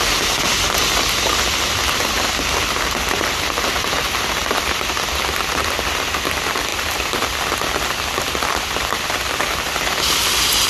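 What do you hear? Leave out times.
Rain falling on the leaves and ground under trees, a steady hiss with the patter of separate drops.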